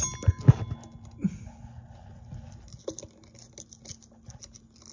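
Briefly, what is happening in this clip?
Screwdriver tightening screws on a ceiling fan's metal motor housing and downrod collar: irregular small metal clicks, scrapes and rattles.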